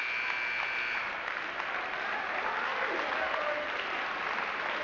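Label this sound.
buzzer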